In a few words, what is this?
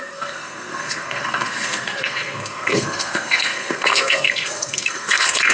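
liquid pouring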